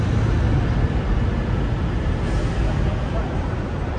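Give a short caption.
Heavy road traffic passing close by under a railway bridge.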